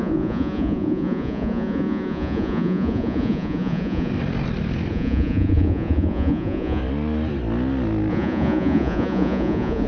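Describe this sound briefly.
Motocross bike engine being ridden hard, revving up and dropping back over and over as the rider accelerates, shifts and brakes around the track. The engine is heard from on board, with wind noise over it.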